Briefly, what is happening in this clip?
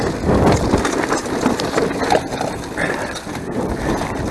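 Mountain bike descending a rough enduro trail: tyres crunching over rocks and roots, the bike's frame and parts rattling and knocking, with wind buffeting a bare chest-mounted action camera's microphone.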